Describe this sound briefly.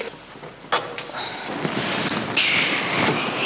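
Cricket chirping in a steady, rapid high pulse, as a night-time background.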